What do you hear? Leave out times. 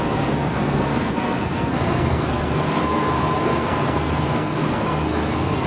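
A passenger ferry running at speed: a steady engine drone under the rush of its spray and the wind.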